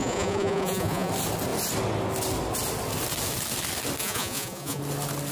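Clear plastic stretch wrap around a dinghy crinkling and rustling in a run of short, irregular crackles as it is handled.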